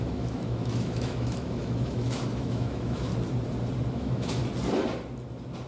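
Steady low mechanical hum, with a few light clicks and one short, louder scrape about four and a half seconds in.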